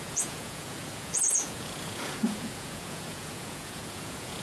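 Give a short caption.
Domestic cat making a few brief, faint high chirping sounds and one short lower call while holding a wand toy in its mouth.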